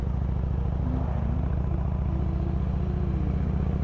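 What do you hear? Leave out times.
Harley-Davidson Road King's V-twin engine running under way at road speed.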